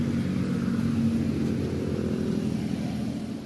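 A motor engine running with a steady low hum that fades away near the end.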